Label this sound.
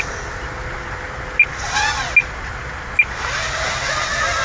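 quadcopter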